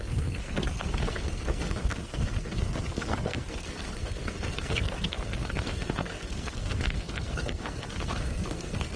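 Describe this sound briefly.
Mountain bike rolling downhill over a loose rocky track: continuous crunch of tyres on stones with many small clicks and rattles from the bike, and wind rumbling on the microphone.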